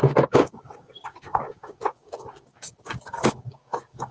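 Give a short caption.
A spin mop's string head swishing and scuffing across a ceramic tile floor in irregular strokes, with scattered light knocks and taps.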